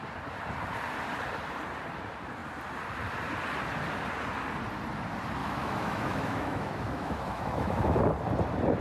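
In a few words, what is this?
jet airliner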